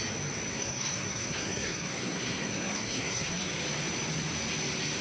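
Pita bread production line running: a steady, loud machine noise of its rollers, chain drives and conveyors, with a thin high-pitched whine over it.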